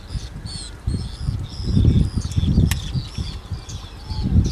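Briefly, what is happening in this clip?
A flock of whiskered terns calling, with many short, overlapping calls throughout.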